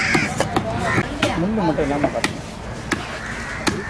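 A heavy knife chopping through a mahi-mahi onto a wooden log block: about eight sharp, irregularly spaced knocks. Voices and calls run underneath.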